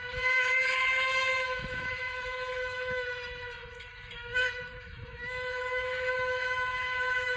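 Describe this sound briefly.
Steam locomotive whistle sounding a series of long blasts, several steady tones at once, over the low rumble of the approaching train.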